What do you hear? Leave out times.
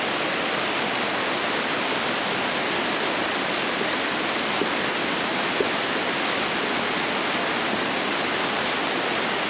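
Steady rush of white water pouring over a rocky cascade.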